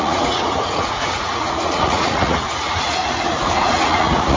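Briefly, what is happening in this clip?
Tebhaga Express passenger coaches rushing past at speed, wheels clattering over the rail joints under a steady loud rush of noise.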